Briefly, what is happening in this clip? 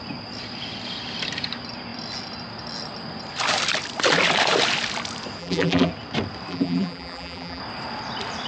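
Insects calling steadily in the background.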